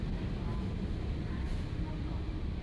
新竹火車站, East Dist., Hsinchu City - in the station platform
in the station platform, Station information broadcast